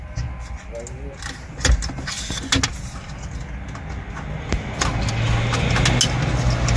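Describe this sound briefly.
Plastic trim and a cable connector around a Citroën C4 Picasso's steering column being handled and unclipped: scattered small clicks and rattles.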